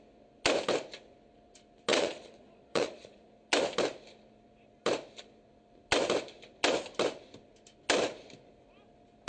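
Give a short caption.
Rifle gunfire.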